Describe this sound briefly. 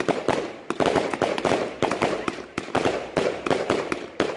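A 99-shot Super Show 9 firework cake firing in rapid succession.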